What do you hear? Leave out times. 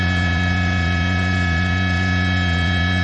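Steady low hum with faint, steady high whining tones from a news helicopter's intercom audio feed.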